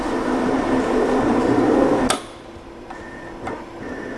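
Cutting plotter running as it scans the registration marks on a printed vinyl sheet: a steady motor whir that stops suddenly with a click a little over two seconds in. After that come short, quieter motor whirs and a few light clicks as the head and sheet reposition.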